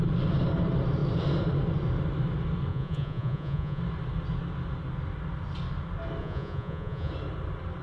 A quadruple contact microphone recording of a construction site fence. Wind and traffic ambience reverberating and resonating.